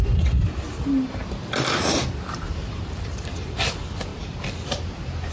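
Shih tzu breathing and snorting while its face is held and trimmed, with one short, loud snort about one and a half seconds in and a fainter one about three and a half seconds in, over rustling of fur and handling.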